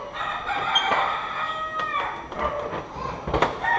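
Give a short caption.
Roosters crowing.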